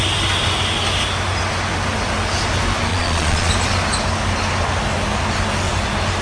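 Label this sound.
traffic noise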